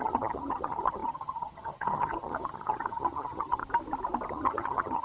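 Underwater sound of bubbles and dense, irregular clicking and popping.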